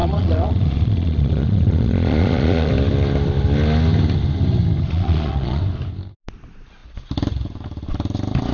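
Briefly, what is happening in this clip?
Dirt-bike engines revving up and down in repeated surges as the bikes climb a muddy, rutted trail.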